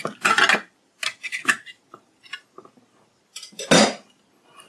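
Handheld can opener cutting around the lid of an oval metal sardine tin: scattered metal clicks and scrapes, then faint ticks. A single sharp metal clack about four seconds in, the loudest sound.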